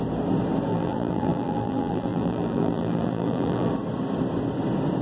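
Metro Red Line subway train running steadily, heard from inside the passenger car: an even rush and rumble of wheels on rail and air in the car.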